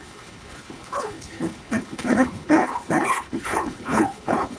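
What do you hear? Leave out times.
Newborn puppy whimpering and squeaking in quick, repeated short cries.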